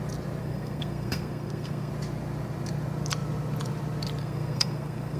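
Scattered light clicks and taps of utensils and food being handled, over a steady low hum.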